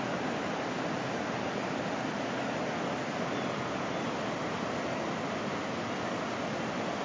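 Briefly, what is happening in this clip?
Steady, even rushing noise with no distinct events.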